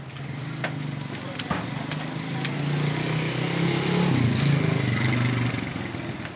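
An engine running nearby, growing louder to a peak about four seconds in and then easing off, with a few sharp clicks and knocks in the first half.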